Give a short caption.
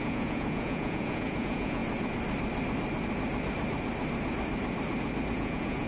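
Woven-label loom running at speed, a steady machine noise with a constant high whine on top.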